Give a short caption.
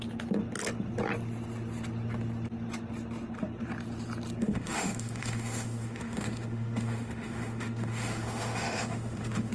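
Scattered short clicks and crinkles of clear sticky tape and a tissue-paper squishy being handled, over a steady low hum.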